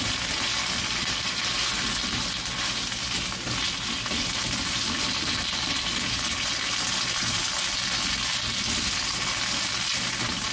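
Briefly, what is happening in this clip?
Diced potatoes and red onion sizzling in oil in a wok, stirred with a wooden spatula that scrapes and taps the pan.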